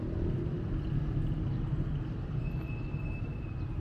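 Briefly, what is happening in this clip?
Road traffic on a city street.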